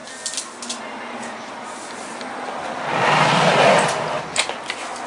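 Dry rush stems rustling as they are handled and drawn out, the rustle swelling for about a second near the middle, with a few light clicks.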